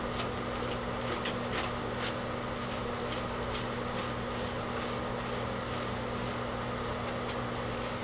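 Steady low mechanical hum, like a room fan. Over it, during the first few seconds, come soft wet squishing sounds of hands working shampoo lather into a wet Old English Sheepdog's long coat.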